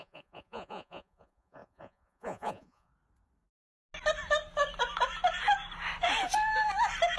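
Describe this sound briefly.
A run of short, quick vocal bursts.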